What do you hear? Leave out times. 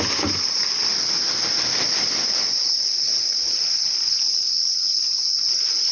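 A dense chorus of farmed crickets chirping, a steady high-pitched trill.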